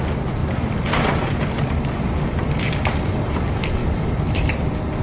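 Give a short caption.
Paper poster being torn off a wall and crumpled: a few short tearing, crumpling bursts.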